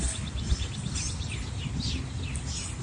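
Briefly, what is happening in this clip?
Birds chirping over a steady, uneven low rumble, with a single dull thump late on.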